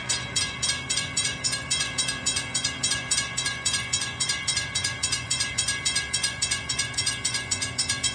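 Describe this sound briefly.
Railroad grade-crossing warning bell ringing in rapid, evenly spaced strikes while the crossing gates lower.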